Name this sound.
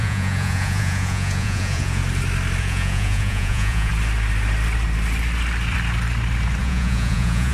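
car engine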